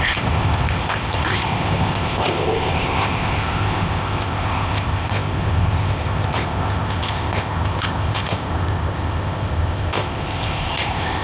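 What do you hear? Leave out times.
Hoof knife paring the sole and frog of a horse's hoof: a run of crisp, irregular clicks and snaps as the horn is cut, over a steady low rumble.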